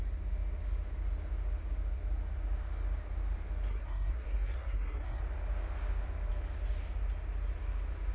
Wenchang Rd., Taitung City - Environmental sounds
Environmental sounds, Noise Station, Birds, Binaural recordings, Zoom H4n+ Soundman OKM II ( SoundMap2014016 -8)